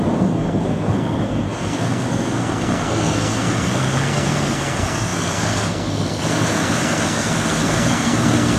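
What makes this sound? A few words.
steam locomotive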